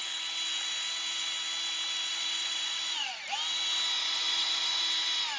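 Battery-powered grease gun's electric motor whining steadily as it pumps grease into a water-filled air tank to build pressure for a hydrostatic test. The motor winds down a little over two and a half seconds in, starts again at once, and winds down to a stop near the end.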